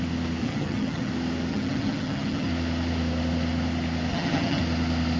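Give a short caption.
Truck engine running at a steady low speed, a low hum that slowly grows louder.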